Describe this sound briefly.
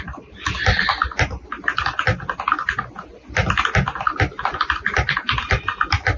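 Typing on an FL.CMMK MK870 tray-mount mechanical keyboard with stock Gateron Pro Milky Yellow linear switches, a steel plate, case and PCB foam and a tempest mod. The keystrokes come thick and fast in runs, broken by a few brief pauses.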